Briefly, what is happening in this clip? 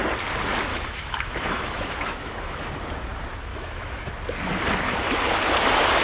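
Small waves washing onto a sandy beach, with wind on the microphone.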